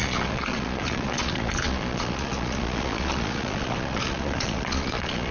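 Puppy faintly chewing and nibbling bits of sweet potato off the floor: soft, irregular little clicks and smacks of its mouth, one slightly louder right at the start.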